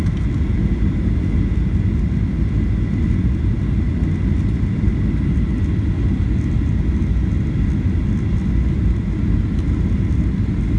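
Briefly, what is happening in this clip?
Steady low rumble of a jet airliner heard inside the passenger cabin on final approach with the flaps extended, with a faint steady high whine above it.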